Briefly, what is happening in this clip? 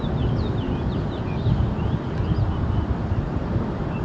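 Wind buffeting the microphone with a steady low rumble, with many faint bird chirps in the background.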